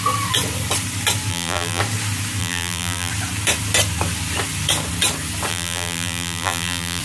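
Metal spatula stirring and scraping a stir-fry of chilies and garlic in an aluminium wok, with irregular sharp clinks against the pan over the faint hiss of the food frying. A steady low hum runs underneath.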